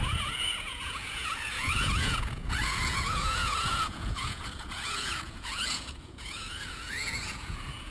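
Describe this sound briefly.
Radio-controlled monster truck's motor whining, its pitch rising and falling as the throttle is worked over sand jumps. Low rumbles come in surges.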